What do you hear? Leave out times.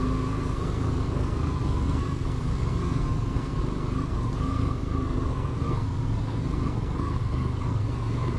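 Vehicle engine running steadily while under way, a continuous drone with a slightly wavering higher whine over it.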